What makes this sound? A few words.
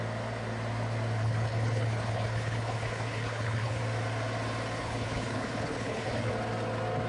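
excavator engine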